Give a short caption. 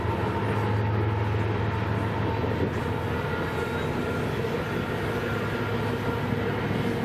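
Freight train passing.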